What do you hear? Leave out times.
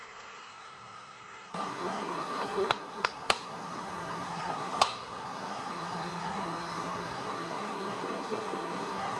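Steel tools and a vise handle clinking and knocking on a machine shaper's large steel vise: a few sharp metallic knocks, over a steady mechanical hum that pulses slowly.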